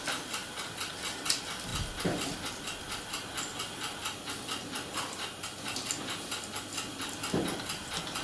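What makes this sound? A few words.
ticking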